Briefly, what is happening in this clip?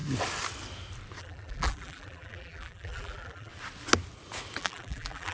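Corona RazorTooth folding hand saw cutting through a dead pine log for firewood, with quick back-and-forth strokes.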